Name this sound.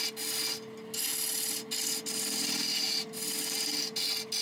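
wood scraping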